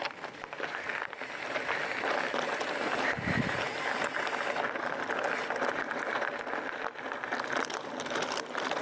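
Mountain bike tyres rolling over loose gravel: a steady crunching with many small clicks and pops, and a brief low thump about three seconds in.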